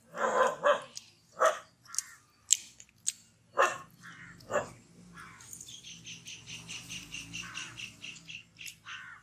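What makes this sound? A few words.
dog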